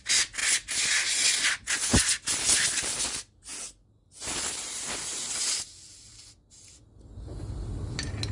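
Compressed-air blow gun hissing in a quick run of short blasts and then one longer blast, blowing cleaning fluid out of carburetor parts fresh from the ultrasonic cleaner.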